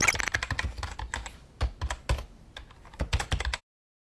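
Computer keyboard typing: a quick, uneven run of key clicks, densest at first, with short pauses, stopping shortly before the end.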